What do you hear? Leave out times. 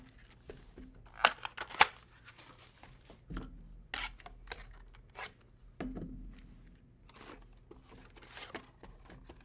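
Trading-card boxes being unwrapped and opened by hand: tearing of wrapping and cardboard, with rubbing and scraping as the boxes and a foil-wrapped pack are handled, in a string of short rips and clicks.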